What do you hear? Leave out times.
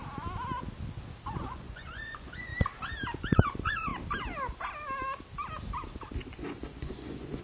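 A five-week-old Boston Terrier puppy whimpering and whining in a long string of short, high, wavering cries.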